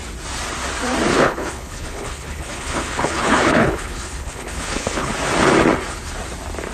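Thick foam of pine cleaner mixed with Domestos bleach, squeezed and pressed by a gloved hand in a bucket: three wet squeezes about two seconds apart, each swelling and then cutting off.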